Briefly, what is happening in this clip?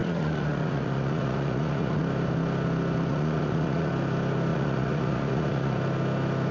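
Honda EU2200i inverter generator's single-cylinder engine, running on propane, pull-started.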